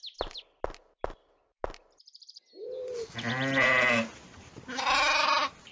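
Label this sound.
bleating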